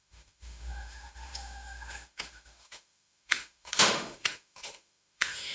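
A rooster crows faintly: one long call, about a second in. Then come a few brief soft swishes and taps as tarot cards are laid down on a cloth-covered table.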